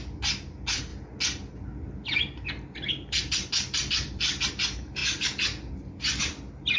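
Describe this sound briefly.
Pet budgerigars (parakeets) chirping.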